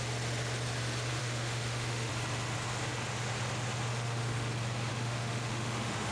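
1969 Camaro SS/RS's factory-stock V8 engine idling steadily, heard close up in the open engine bay.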